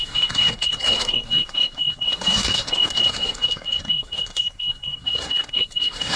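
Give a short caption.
Handheld electromagnetic-field meter beeping rapidly and steadily in a high pitch, its alarm sounding while it reads high field values.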